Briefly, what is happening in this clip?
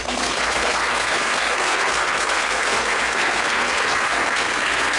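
Audience applauding.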